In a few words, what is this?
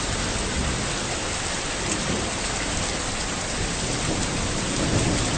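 rain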